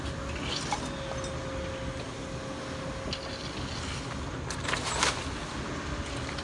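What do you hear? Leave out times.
Komatsu hydraulic excavator's diesel engine running steadily while its bucket tears into a demolished house, with scattered crashes and cracks of splintering wood and falling debris.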